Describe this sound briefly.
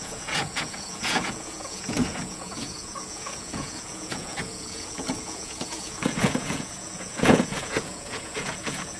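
Irregular light knocks, taps and rustles from outdoor handwork over a steady high-pitched insect chirring.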